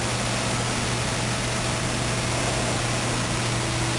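Steady drone of running power-plant auxiliary machinery: a strong low hum under an even hiss.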